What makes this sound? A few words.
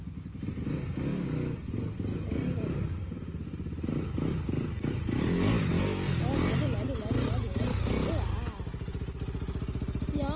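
motorcycle engine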